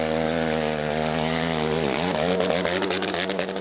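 Dirt bike engine running steadily as the bike climbs a steep hill. Its pitch dips about two seconds in and then rises again, with a spatter of clicks near the end.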